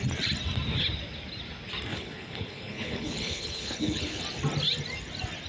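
Indian ringneck parakeet giving a few short, high chirps, spaced out over several seconds, against low background rumble.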